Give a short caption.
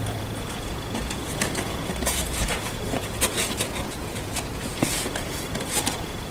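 Glue stick rubbing along the edges of a balsa wood tailplane frame: faint scattered scrapes and light taps.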